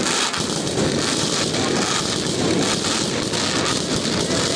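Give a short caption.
Fireworks display in a dense, unbroken barrage: rapid overlapping bangs and crackling from aerial bursts and low ground-level fireworks, with no pause.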